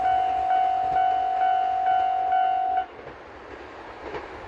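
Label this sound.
level crossing bell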